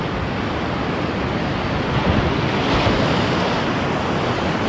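Sea surf washing against shoreline rocks, a steady rush that swells briefly about three seconds in, with wind on the microphone.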